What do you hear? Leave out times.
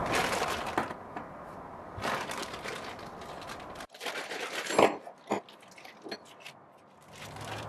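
Plastic zip bags crinkling as they are handled and opened, with brass tubes and small metal fittings clicking and knocking as they are set down on a workbench.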